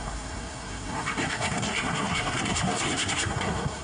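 A coin scraping the silver coating off a paper scratchcard in a quick run of short, faint back-and-forth strokes. The strokes start about a second in and stop just before the end.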